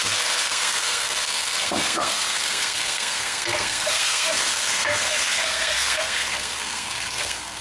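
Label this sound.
frying food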